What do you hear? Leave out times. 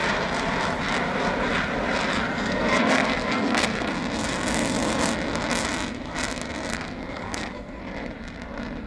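Jet noise from a twin-engine fighter jet flying a display overhead.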